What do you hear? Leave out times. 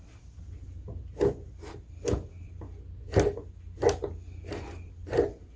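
American Bosch FX-1 magneto being turned by hand to fire a test spark plug, with a sharp snap at each spark.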